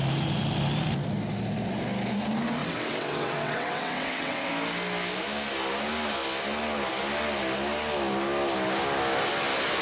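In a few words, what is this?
pulling tractor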